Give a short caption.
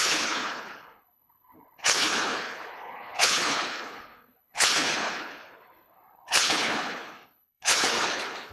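Northeast Sten MkV gas-blowback airsoft replica, running on propane, fired in single shots.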